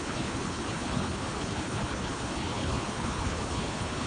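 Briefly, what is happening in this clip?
Rushing floodwater: the steady, even noise of a swollen river churning in turbulent waves.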